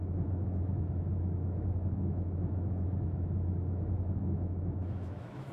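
Steady low drone of a car driving, heard from inside the cabin. It stops about five seconds in.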